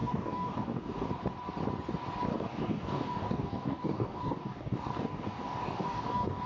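Steady machine noise from a CNC plasma cutting setup: a constant high tone over a rough, crackling rumble.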